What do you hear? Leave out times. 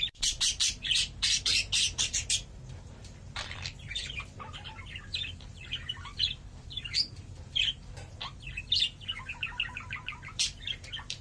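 Budgerigar warbling and chattering, a run of soft twittering notes and clicks.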